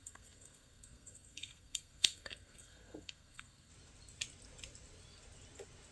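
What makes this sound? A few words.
watch bracelet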